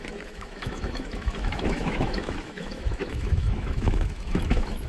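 Mountain bike riding down a trail: a steady rushing noise of tyres rolling over dirt and stones, with scattered clicks and knocks from the bike.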